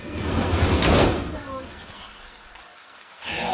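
Heavy oak post being heaved and slid up a metal ramp into a box trailer: a scraping rumble that swells to a loud knock about half a second in, then fades. A shorter scrape comes near the end.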